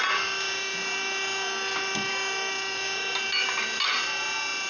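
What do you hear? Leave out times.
Automatic brake-shoe riveting machine running with a steady hum, with scattered metal knocks as a brake shoe is loaded onto its fixture.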